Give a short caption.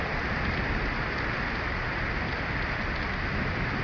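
Heavy rain falling on a car's roof and windshield, heard from inside the car as a steady hiss.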